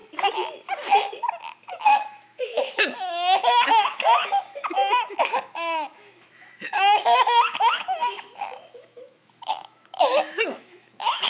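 A baby laughing in repeated bursts of giggles, with short breaks about six and a half and nine and a half seconds in.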